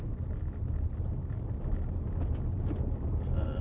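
Steady low rumble of a manual Land Rover Discovery's engine and drivetrain, heard from inside the cabin while driving in fifth gear in low range.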